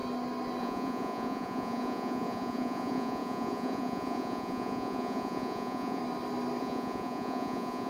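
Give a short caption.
Durst RCP20 print processor running on its new variable-speed DC motor, which drives the roller transport: a steady machine hum with a couple of constant tones.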